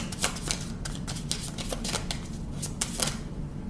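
A deck of oracle cards being shuffled by hand: a quick run of light card clicks and riffles that dies away a little after three seconds in.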